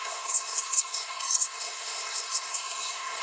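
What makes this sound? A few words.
straw scraping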